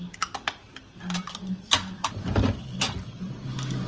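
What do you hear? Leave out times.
Clicks and light clinks of a plastic garlic grater with a stainless steel grating plate being handled as its cup is fitted and slid on the plate.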